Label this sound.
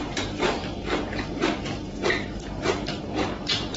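food handling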